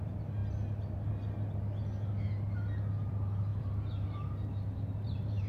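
Birds chirping and calling, short scattered chirps with a few falling notes, busier in the second half, over a steady low hum.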